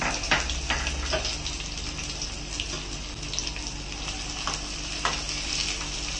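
Chopped garlic cloves, dried red chillies and cumin seeds sizzling steadily in hot ghee in a small steel saucepan. A spoon stirs them, with a few light clicks against the pan.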